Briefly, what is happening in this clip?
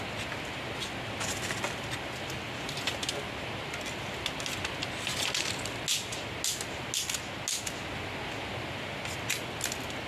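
Bamboo being cut and split with a knife, the poles and strips clattering against rock: sharp, irregular cracks and taps in clusters, over a steady background hiss.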